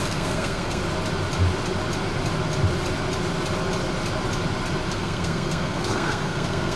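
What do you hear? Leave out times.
Tram in motion, heard from inside the car.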